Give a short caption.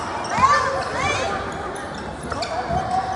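Live basketball play on a gym court: a ball bouncing on the floor with a few sharp knocks, short high squeaks like sneakers on the court, and players' voices calling out in a large echoing gym.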